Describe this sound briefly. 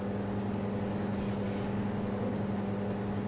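Steady low electrical hum with a faint hiss from powered valve bench equipment: the valve amplifier under test and its valve oscilloscope.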